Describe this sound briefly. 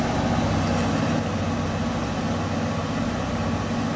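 Standing 24-series sleeper train humming steadily: the low, even drone of the diesel generator sets that power the coaches, running while the train waits at the platform.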